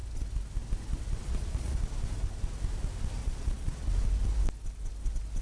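Corner of a paintbrush tapping rapidly against a stretched canvas, several dull thumps a second, with a sharper click about four and a half seconds in.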